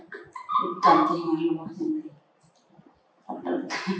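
Baby macaque whimpering in a short, wavering cry about a second in.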